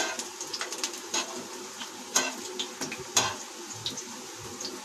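Imarti frying in hot oil in an iron kadhai: a steady sizzle, broken by a few sharp clicks of a metal utensil against the pan, about one a second, as the pieces are turned.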